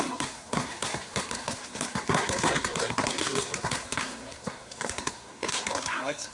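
Paintball markers firing irregular rapid strings of sharp pops, mixed with shouting voices.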